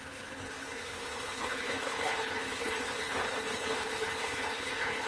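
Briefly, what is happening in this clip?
Claxton Rapier hydraulic bandsaw cutting through a thick steel tubular: a steady mechanical whine with a hiss of the blade in the steel.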